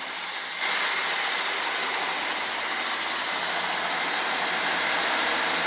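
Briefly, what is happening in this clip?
Diesel passenger trains passing: engines running and wheels on rail.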